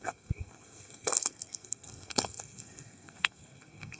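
Loose limestone gravel clicking and crunching underfoot: four separate faint clicks of stone on stone, about a second apart.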